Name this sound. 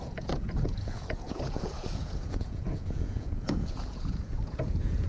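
wind noise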